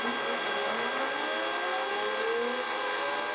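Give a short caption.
Homemade CNC router running, its handheld router spindle whining steadily as the bit mills a white sheet. Tones glide up and down in pitch over the top as the machine's axis motors speed up and slow down.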